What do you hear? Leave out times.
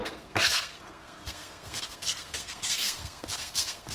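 Food being worked by hand on a work surface: rapid rubbing and scraping with many small knocks.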